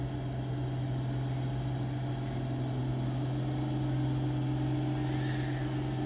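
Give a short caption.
Oliver 1800 farm tractor's six-cylinder engine running hard under full load while pulling a weight-transfer sled.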